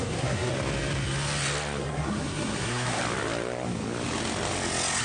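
Several trail dirt bikes riding past on a dirt track, their engines revving up and down as they approach and pass.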